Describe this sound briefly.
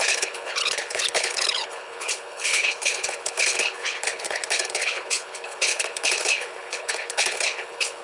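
Galvanized sheet-metal duct halves rattling, scraping and clanking while being worked in a hand-operated cleat bender that folds the drive tabs.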